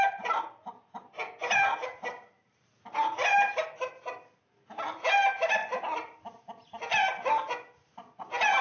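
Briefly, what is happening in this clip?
Chicken calling over and over.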